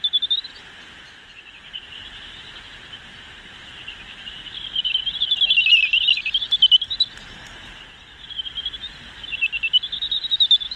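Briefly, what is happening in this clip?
Greater horseshoe bats' echolocation calls made audible by a bat detector.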